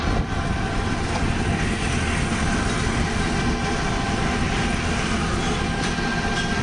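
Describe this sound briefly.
Battery e-rickshaw on the move: a steady whine from its electric drive, several pitches held together and shifting slightly as the speed changes, over a rumble of tyres and passing traffic.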